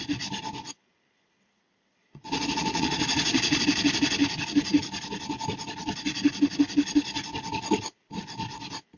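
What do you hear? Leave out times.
Sharpening stone rubbed back and forth along a scissor blade in a guided sharpening system, in a steady rhythm of abrasive strokes.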